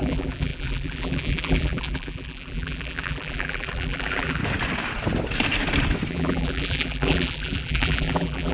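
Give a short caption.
Scott Spark 950 full-suspension mountain bike riding singletrack: heavy wind buffeting the microphone over the rumble of tyres rolling on dirt and dry leaves, with scattered sharp knocks and clicks from the bike over bumps.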